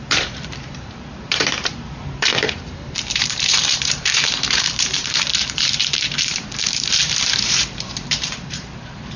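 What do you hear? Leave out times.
Cardboard treat boxes being folded and assembled by hand: scattered sharp snaps and taps of the card as flaps are pushed in.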